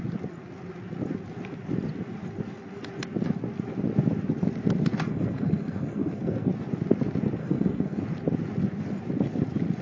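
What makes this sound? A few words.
wind noise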